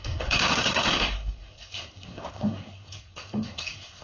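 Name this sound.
loom ratchet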